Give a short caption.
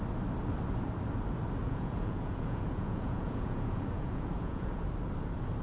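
Steady interior noise of a Chery Tiggo 8 Pro Max cruising at about 200 km/h: a deep, even rush of tyre and wind noise as the car slows from about 216 to 192 km/h.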